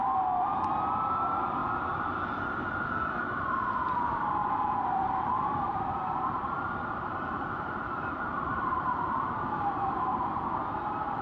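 Sirens of a fire engine and a ladder truck on an emergency response, wailing in slow rising and falling sweeps. Two sirens overlap out of step, over a steady low rumble of traffic and engines.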